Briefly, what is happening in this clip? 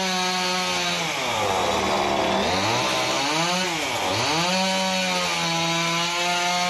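Small chainsaw running at full speed while cutting down into a block of wood.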